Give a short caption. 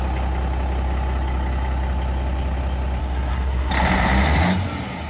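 A few clicks.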